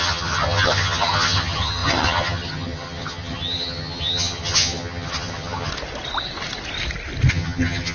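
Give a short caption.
Water splashing and trickling in a shallow stream as hands wash a gutted fish, with irregular splashes throughout.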